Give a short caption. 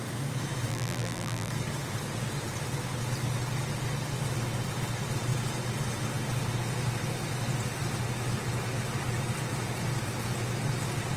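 Aquarium filter pump running steadily: a constant low hum under an even rush of moving water.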